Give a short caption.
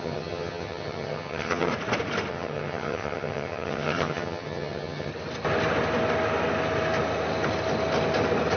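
John Deere 1025R subcompact tractor's three-cylinder diesel running steadily under load, driving a rear PTO tiller through sod, with a few brief knocks along the way.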